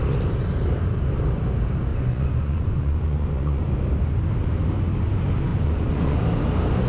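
Motorcycle under way: steady engine hum mixed with a low wind rumble on the rider's microphone.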